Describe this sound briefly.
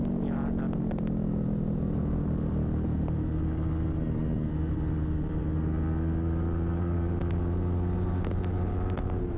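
Yamaha R15 V3's 155 cc single-cylinder engine running at steady cruising revs, with wind rushing over the microphone.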